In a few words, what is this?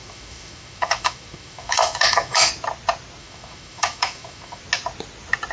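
screwdriver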